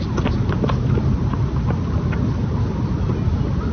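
A few light footfalls and soccer-ball touches on grass, close to the microphone, over the first second and a half, then fading as the player moves off; a steady low rumble runs underneath.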